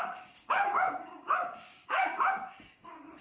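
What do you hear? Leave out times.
Small dog barking in quick runs of sharp, high barks, with short pauses between the runs. The barking is aimed at a broom pushed toward it: the dog's fear of the broom.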